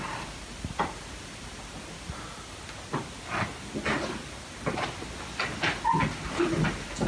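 A quiet room with scattered faint knocks, clicks and rustles of people moving about, irregularly spaced.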